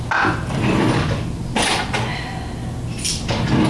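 Short sharp knocks and clatters of kitchen things being handled as a spoon is fetched: one about a third of a second in, another about a second and a half later, then a fainter one.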